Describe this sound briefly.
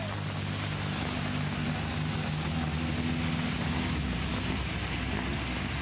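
Engines of several small hatchback competition cars running at fairly steady revs as they drive up a wet road. Under them is an even hiss of tyres on the wet tarmac and rain.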